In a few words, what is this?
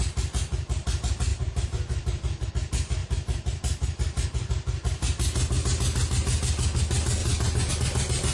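engine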